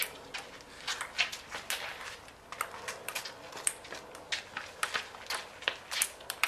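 Ping-pong rally: irregular sharp clicks, several a second, of paddles striking the celluloid ball and the ball bouncing on the table top and the concrete driveway, mixed with the players' sneakers scuffing on the concrete as they run.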